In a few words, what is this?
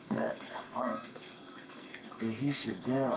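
aerosol spray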